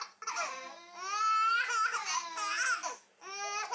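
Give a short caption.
A toddler laughing in loud, high-pitched squeals.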